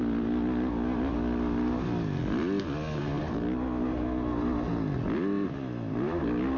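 Dirt bike engine under riding load, its pitch climbing and dropping several times as the rider accelerates, shifts and rolls off the throttle. Wind rumble on the helmet-mounted microphone sits underneath.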